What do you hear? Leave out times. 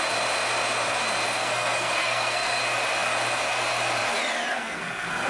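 Handheld corded electric power tool running at high speed: a steady whine over a rushing noise.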